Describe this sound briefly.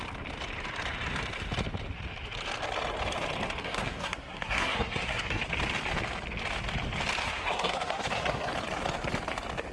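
Mountain bike riding down a rooty, rocky dirt singletrack: a constant rumble of the tyres with frequent rattles and knocks from the bike over roots and rocks.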